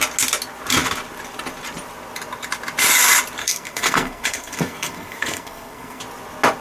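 Hard plastic and metal parts of an old word processor clicking, knocking and rattling as it is handled and pried apart, with one short rasping scrape about three seconds in.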